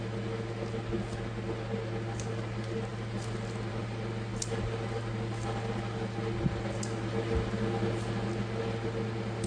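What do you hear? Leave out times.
Plastic-sleeved sticker sheets being handled and stacked by hand: occasional light clicks and rustles of the plastic. A steady low hum runs underneath.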